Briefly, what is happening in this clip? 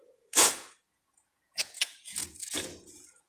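Hands working a window's mesh insect screen and its frame: irregular knocks, clicks and rubbing, with a couple of longer scraping slides.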